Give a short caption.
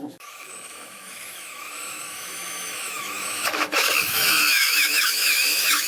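A band saw cuts a pine board.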